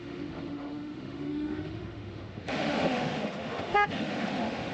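A vehicle engine running, then a sudden louder rush of noise about two and a half seconds in. About four seconds in, a vehicle horn gives one short toot.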